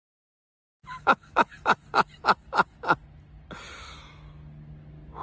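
A person laughing in seven quick 'ha' bursts, each falling in pitch, about three a second. Then a breathy intake and a soft breathy blow through a bubble wand near the end.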